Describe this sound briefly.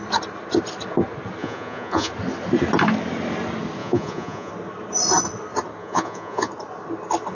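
Large tailor's shears snipping through shirt fabric along chalk lines.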